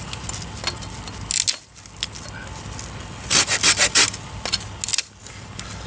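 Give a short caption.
Silky Pocketboy folding saw cutting thin sticks of firewood: four short runs of quick rasping strokes with pauses between.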